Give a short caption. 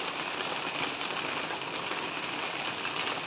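Heavy rain falling steadily, with a few louder single drop hits standing out now and then.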